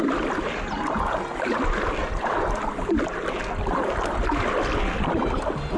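Kayak paddle dipping and splashing in river water, in uneven strokes about once a second, with a sharper splash about three seconds in.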